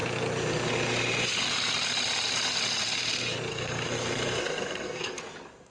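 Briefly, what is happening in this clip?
Wood lathe running with a steady motor hum while a flat turning tool cuts a recess into the face of a spinning wooden block, the cutting scrape coming and going in many short strokes.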